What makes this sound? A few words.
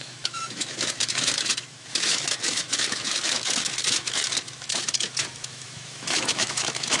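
aluminium foil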